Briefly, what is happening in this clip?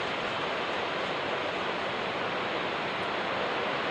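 Jet airliner engines running.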